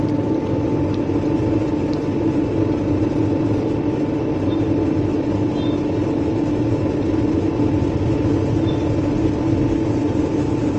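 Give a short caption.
Steady mechanical hum with a thin constant whine.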